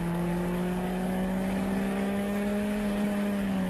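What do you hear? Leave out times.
MEV Rocket's engine running hard at track speed. Its pitch climbs slowly under acceleration.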